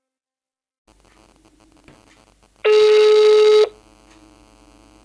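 German telephone ringback tone heard down a phone line: after faint line hum starts up, one loud steady tone about a second long sounds and cuts off, as the outgoing call rings at the other end.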